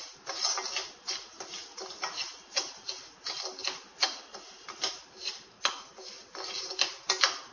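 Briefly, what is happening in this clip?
A spoon stirring and scraping dry kodo millet (varagu) grains around a kadai as they are dry-roasted without oil: an irregular run of rustling scrapes with light clinks of the spoon against the pan.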